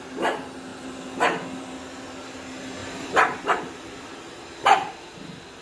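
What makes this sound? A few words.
dog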